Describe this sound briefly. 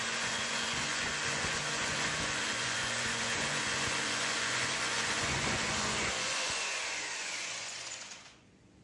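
Electric hammer drill with a 10 mm bit boring a hole into a wall, running steadily under load.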